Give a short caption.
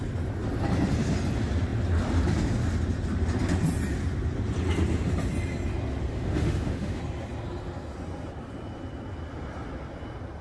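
The rear well cars of a doublestack container freight train roll past close by, with wheels rumbling and clicking on the rails.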